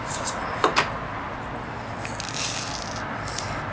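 Small plastic diamond-painting drills rattling and clicking in a plastic tray, with a few sharp clicks and a brief hissy patch of grains sliding.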